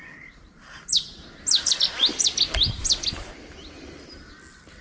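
A small songbird singing a rapid run of sharp, high chirps, each a quick sweep in pitch, starting about a second in and going on for about two seconds. A single dull low thump comes partway through.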